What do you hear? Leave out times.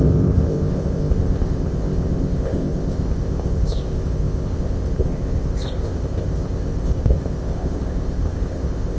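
Steady low rumble of outdoor background noise.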